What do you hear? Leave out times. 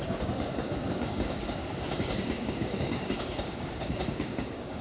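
KiHa 85 series diesel multiple unit running past.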